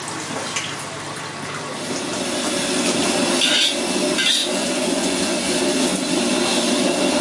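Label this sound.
wok frying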